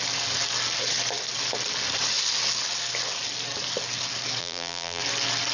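Tuna with onion and garlic sizzling as it sautés in butter and oil in a hot pan, stirred with a utensil that knocks against the pan a few times.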